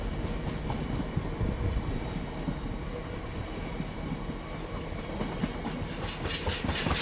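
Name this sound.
freight train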